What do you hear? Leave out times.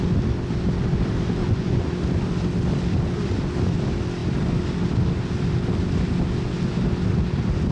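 Pontoon boat running steadily under way: an even motor hum, with wind buffeting the microphone and water washing past the hull.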